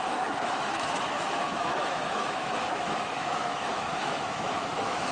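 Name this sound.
steam locomotive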